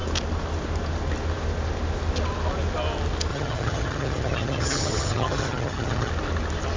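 Steady low outdoor rumble of street noise, with faint voices of people walking by and a brief hiss about four and a half seconds in.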